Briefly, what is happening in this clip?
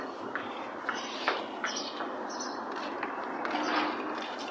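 Water sloshing and dripping in a plastic bucket as a wet puppy is rinsed, over a steady hiss, with scattered short clicks and brief high chirps.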